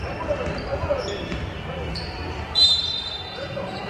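Indoor basketball game sounds in a large hall: a ball bouncing, sneakers squeaking on the hardwood court, and voices calling out. The loudest moment is a short high squeak about three seconds in.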